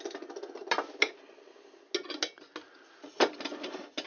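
Lightweight aluminium camping cookware being handled and set down on a table, giving a string of light metal clinks and knocks as a frying pan and kettle are moved.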